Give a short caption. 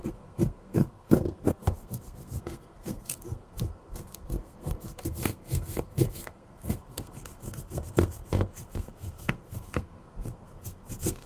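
Pencil scratching on soft leather as a flower outline is traced around paper templates: a dense run of short, quick strokes.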